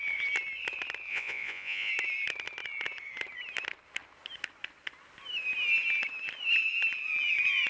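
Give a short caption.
Fireworks going off: two deep launch thumps.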